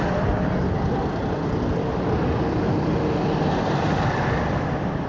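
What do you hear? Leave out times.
Inline skate wheels rolling on pavement, a steady loud rumble, with road traffic alongside.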